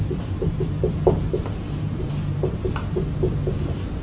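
Marker pen writing on a whiteboard: a quick string of short squeaky strokes as letters are drawn, over a steady low hum.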